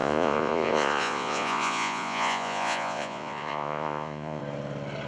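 Stearman PT-17 biplane's Pratt & Whitney R-985 radial engine and Hamilton Standard propeller in a tight low-level turn, a steady drone whose pitch bends as the plane sweeps by. Louder in the first half, easing near the end.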